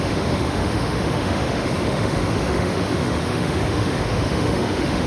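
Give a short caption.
Steady rush of a river's flowing water, an even hiss with no pauses.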